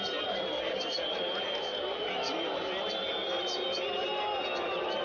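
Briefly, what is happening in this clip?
Continuous voices, a dense steady layer throughout.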